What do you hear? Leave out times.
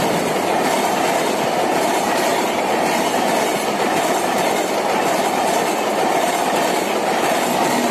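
Humsafar Express passenger coaches passing close by at speed: a loud, steady rush and clatter of wheels on the rails.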